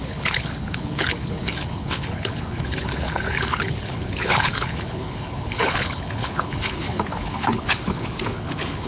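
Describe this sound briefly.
Plastic bucket scooping muddy water from a shallow dug pit, with irregular sloshes and splashes.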